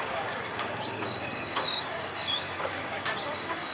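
Two long, high, wavering whistles, the first lasting nearly two seconds and the second shorter, over faint background noise.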